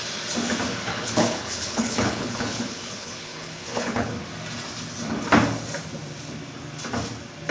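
Silicone spatula stirring raw mango pieces through dry granulated sugar in a metal pot, with irregular scraping strokes against the pot, the loudest about five and a half seconds in.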